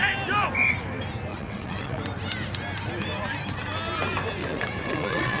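Several voices shouting and calling at once across an outdoor rugby pitch, starting with a dismayed "oh no". A brief high tone sounds about a second in.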